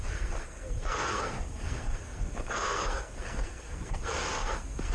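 A racer's breathing close to the microphone, hard and rhythmic from exertion, one breath about every one and a half seconds, over a low rumble.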